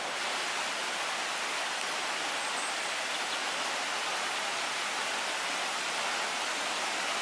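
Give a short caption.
Steady rushing outdoor noise.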